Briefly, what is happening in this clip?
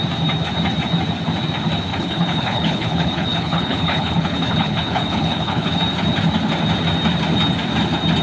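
New Holland 8060 combine harvester working through a rice crop: its diesel engine and threshing machinery run steadily under load with a constant high whine.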